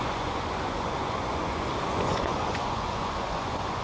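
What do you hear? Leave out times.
Steady rushing outdoor noise in a concrete creek culvert.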